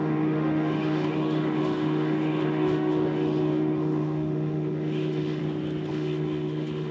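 Electric bow-mounted trolling motor running, a steady even hum that holds its pitch.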